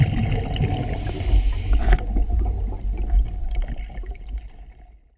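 Underwater noise of a scuba dive picked up through a diving camera's housing: a low rumble with gurgling from the diver's exhaled regulator bubbles and silt being stirred up. It swells into a louder rush from about a half to one and a half seconds in, then fades out about four and a half seconds in.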